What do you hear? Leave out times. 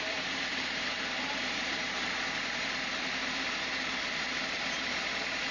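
Band sawmill running, its blade cutting lengthwise through a squared timber beam: a steady machine hum with a constant high hiss from the cut.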